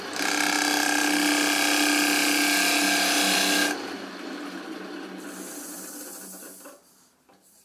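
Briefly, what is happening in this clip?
A gouge cutting ash wood spinning on a wood lathe: a steady rasping shear cut over the lathe motor's hum.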